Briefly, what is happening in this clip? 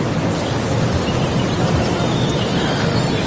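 Outdoor nature ambience.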